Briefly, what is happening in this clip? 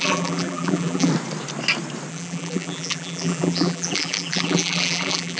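Handling noise from fishing gear: scattered clicks, taps and rattles as rods and a spinning reel are handled, the reel handle being turned and folded.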